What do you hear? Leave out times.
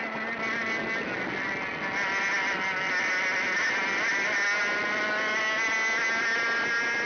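100cc two-stroke kart engine at racing revs on track.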